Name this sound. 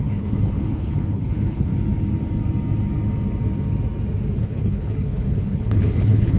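combine engine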